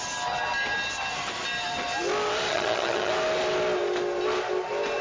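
Steam locomotive blowing its chime whistle: several notes sounding together, which slide up as the whistle opens about two seconds in and hold steady for about three seconds. Under and before it is the hiss of escaping steam.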